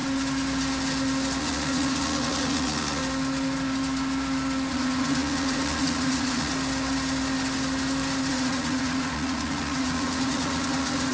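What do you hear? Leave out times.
Steady engine noise heard inside the cab of a Tatra Phoenix 460 6x6 truck driving slowly beside a working forage harvester. A strong hum holds one pitch, with fainter steady tones above it and no change in engine speed.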